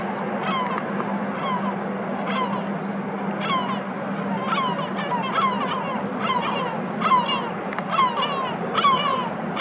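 Birds calling repeatedly, short falling calls that come more often and louder in the second half, with several in quick succession near the end. A low steady hum sits underneath.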